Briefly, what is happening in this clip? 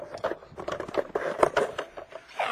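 Rapid, irregular scuffing, rustling and knocking of someone moving quickly on foot with a toy rifle, close to the microphone: footsteps, clothing and the gun knocking about.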